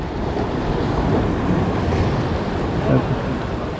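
Ocean surf washing against the rocks of a jetty: a steady rush of water that swells a little between about one and two seconds in.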